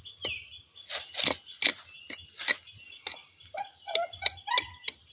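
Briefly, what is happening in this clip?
Small knife blade chopping into a durian tree's trunk, cutting out the rotten, blackened bark and wood of a trunk canker.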